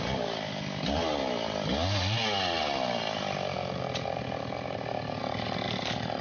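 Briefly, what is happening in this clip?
Stihl 070 two-stroke chainsaw revved up and down again and again while cutting through mahogany limbs.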